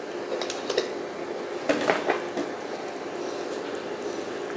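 Induction cooktop humming steadily under a pot of soup, with a few faint clicks and taps about two seconds in.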